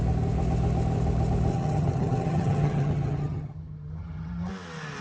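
Snowmobile engine running at a steady pitch. About three-and-a-half seconds in it drops away, and a quieter snowmobile engine revs up and back down.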